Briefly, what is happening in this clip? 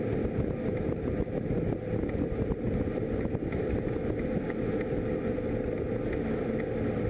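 Fishing boat's engine running at steady cruising speed, a loud constant drone that does not change, mixed with the rush of the wake and wind over the boat.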